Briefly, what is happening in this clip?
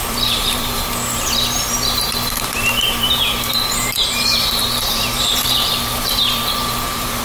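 Glass grinder's motor humming steadily.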